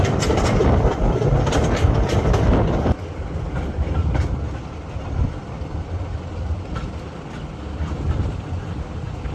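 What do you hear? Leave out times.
Diesel-hauled passenger train heard from an open carriage window: the coaches rumble and the wheels clatter over the rail joints.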